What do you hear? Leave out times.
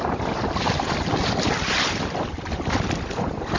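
Wind buffeting the microphone over water rushing and splashing along the hull of a 1987 MacGregor 26D sailboat as it moves through choppy water, rising and falling in surges.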